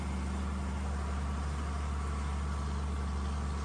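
John Deere 4455 tractor's six-cylinder diesel engine running steadily under load, pulling a disc harrow through dry ground: a constant low drone.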